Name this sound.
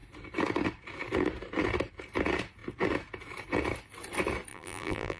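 ice chewing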